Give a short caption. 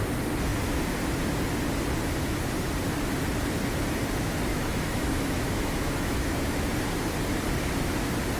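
Loud steady hiss with a low steady drone underneath: the audio channel of an analog 5.8 GHz FPV video downlink from an aircraft in flight, motor and wind noise mixed with radio-link static.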